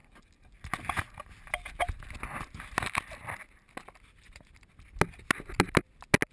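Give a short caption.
Kayak paddling: bursts of paddle strokes splashing and sloshing in the water, with sharp knocks on the plastic kayak hull, separated by quiet stretches of gliding.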